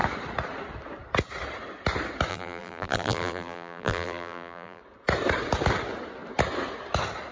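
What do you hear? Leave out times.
A rapid, irregular volley of shotgun shots from several guns firing at driven pheasants passing overhead. Some shots are loud and many are fainter, with several coming in quick pairs.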